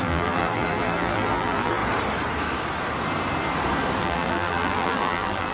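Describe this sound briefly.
A fire service van's emergency siren sounding over the noise of passing road traffic.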